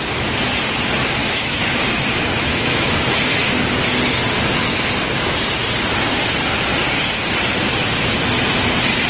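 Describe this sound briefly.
Industrial vacuum cleaner running in a glass bottle plant, its even hiss-like rush merged with the steady noise of the forming machinery. It runs without a break, with a faint hum that comes and goes underneath.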